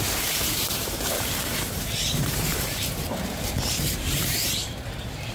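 Wet weeds and leaves rustling and brushing against someone pushing through dense overgrowth on foot, with dull footfalls; the rustling stops abruptly about four and a half seconds in.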